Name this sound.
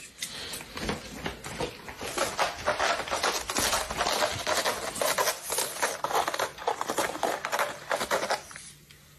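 cat scratching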